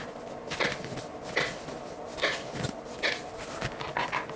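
Chef's knife slicing a jalapeño into strips, the blade knocking on the cutting board in steady strokes a little more than once a second.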